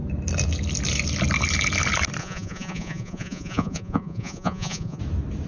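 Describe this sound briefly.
Broth and cooked pumpkin slices poured from a pan into a glass bowl.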